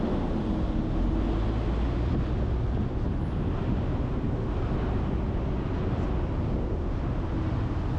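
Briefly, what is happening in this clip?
Car driving in city traffic: a steady road and engine rumble.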